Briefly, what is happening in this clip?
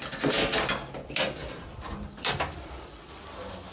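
Metal compartment door on a truck's utility service body being worked by hand: a series of sharp latch clicks and metal clunks.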